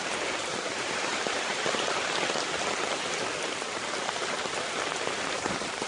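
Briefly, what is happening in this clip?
Heavy rain falling steadily, a dense even hiss with the patter of drops on the ground and surfaces.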